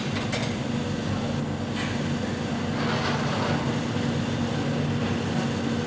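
Steady low mechanical hum of heat-treatment shop plant at the salt-bath tanks, with a few brief scraping noises as the bath gear is handled.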